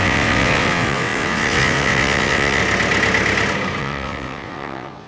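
Mahindra B-275 tractor's four-cylinder diesel engine idling. Its deep low note drops away about a second in, and the rest of the running sound fades out over the last two seconds as the engine winds down to a stop.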